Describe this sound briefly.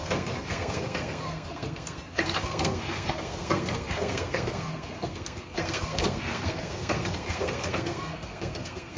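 Automatic power-cord processing machine running, its pneumatic heads and indexing clamp conveyor clattering and clicking continuously.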